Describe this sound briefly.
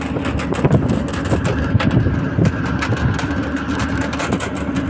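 Moving bus heard from inside at the window: a steady engine drone under road and wind noise, with frequent short rattles and knocks.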